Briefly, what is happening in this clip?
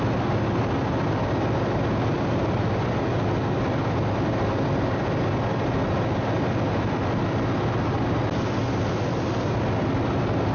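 Scheuchzer Grizzly 104 L rail-grinding train grinding the rails: a steady, loud grinding noise over the running of its engine.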